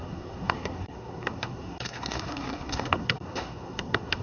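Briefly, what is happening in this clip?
Handling sounds while oats are made: a plastic bag crinkles as raisins are tipped into a bowl of oats and ground spices are added, giving a scatter of small clicks and taps. A steady low hum runs underneath.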